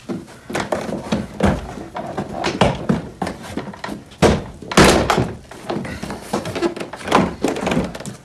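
Plastic trim clips popping loose and the door card knocking as a Mini R53's interior door panel is pried off the door: a string of irregular sharp clicks and thunks, the loudest cluster about halfway through.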